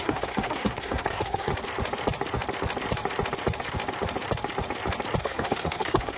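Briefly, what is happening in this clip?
1926 International Harvester M Type 3 hp hit-and-miss stationary engine running, pulling a light load, with a steady run of sharp, evenly spaced firing beats.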